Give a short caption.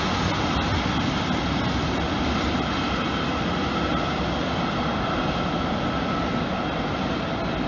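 Intermodal freight train of semi-trailer wagons rolling away into the distance, a steady rumble and hiss slowly fading.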